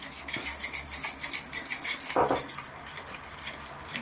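Wire whisk beating eggs in a plastic bowl: quick, repeated scraping and ticking of the wires against the bowl, with one louder knock a little past halfway.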